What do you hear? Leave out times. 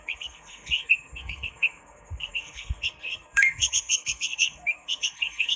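Baby bulbul chirping in quick, repeated short calls, with a few sharp clicks in between.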